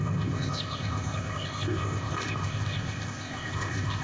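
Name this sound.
cat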